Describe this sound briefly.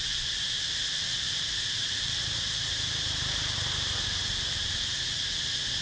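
A dense chorus of insects giving a steady, high-pitched buzzing drone that never breaks, over a faint low rumble.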